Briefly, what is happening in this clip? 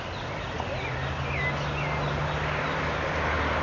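Bird calls: a few faint short high notes.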